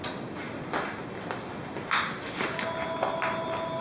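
Light handling noises: a few scattered knocks, the loudest about two seconds in followed by a brief scrape, with a faint steady tone in the last second.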